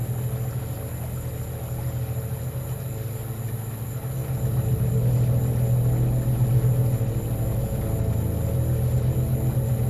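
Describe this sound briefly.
A steady low electrical hum with a constant high hiss over it, swelling and fading slowly in loudness.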